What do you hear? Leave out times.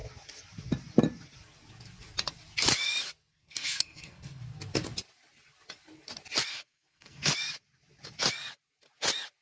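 Hand tools clinking and knocking against metal compressor parts in irregular clusters of sharp taps, broken up by several short dead-silent gaps.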